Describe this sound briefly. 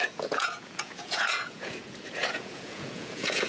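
Metal camp cookware and tableware being handled and packed away: irregular clinks and knocks of metal against metal and against the table, coming in scattered clusters.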